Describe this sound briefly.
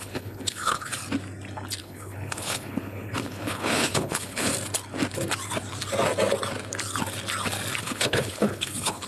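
Freezer frost being bitten and chewed close to the microphone: a dense, unbroken run of crisp crackling crunches. A steady low hum sits underneath.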